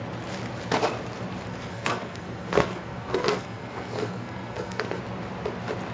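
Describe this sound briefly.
Plastic poly mailer crinkling and tearing as it is cut open with a knife, in a string of short crackly bursts.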